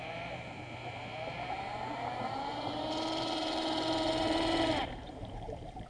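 A boat motor heard underwater. Its hum rises in pitch for a few seconds, holds steady, then cuts off suddenly about five seconds in, leaving faint underwater clicks.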